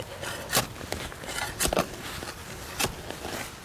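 A hand digging tool striking into garden soil, four sharp chops about a second apart, as the soil around a rooted boxwood cutting is dug out.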